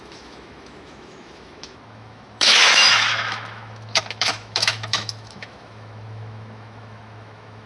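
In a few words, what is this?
rifle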